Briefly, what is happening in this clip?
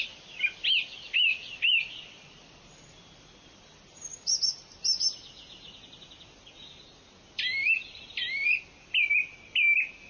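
Several birds calling and singing: a varied mix of whistled notes and chirps over a faint steady background.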